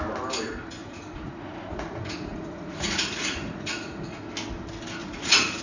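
Timneh African grey parrot in its cage making a series of short, sharp clicks and noisy sounds, irregularly spaced, the loudest about five and a half seconds in.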